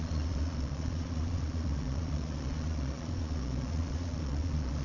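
Steady low background hum with a constant pitch, like a machine running, and a faint click near the end.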